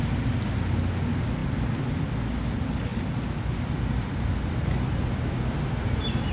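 Outdoor forest ambience: a steady low rumble with short, high chirps and clicks scattered through it, and a brief chirp about six seconds in.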